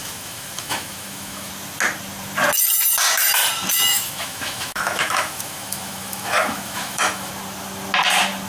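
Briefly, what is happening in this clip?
Sharp metallic clicks and clinks from hands and a T-handled chuck key working a lathe's four-jaw chuck, fitting the key and moving the jaws. The clicks come singly.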